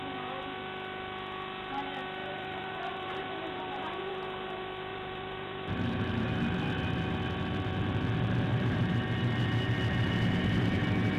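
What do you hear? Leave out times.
A steady droning tone with overtones from the horror film's soundtrack.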